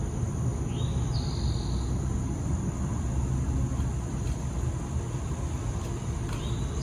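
Steady high-pitched chorus of crickets or other night insects, with a bird calling twice, about six seconds apart: each call rises and then holds for about a second.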